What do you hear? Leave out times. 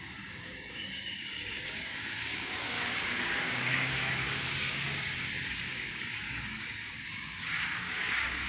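Road traffic on a wet road: cars, a truck and motorcycles driving past one after another, their engines and tyres hissing on the wet surface. The sound swells as each vehicle passes and fades between them.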